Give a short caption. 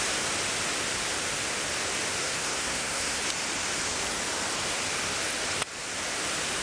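Steady rushing of a waterfall pouring into a river pool, a dense even noise.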